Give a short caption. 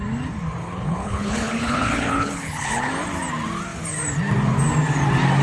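Turbocharged Chevrolet Chevette drift car sliding, its engine revving up and down over and over with tyres squealing.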